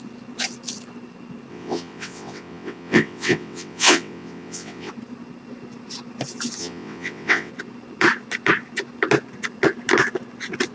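Hands opening trading-card packaging and handling the cards: scattered sharp clicks, snaps and rustles of cardboard and card stock. A few louder snaps come about three and a half seconds in, and the handling gets busier and sharper in the last few seconds.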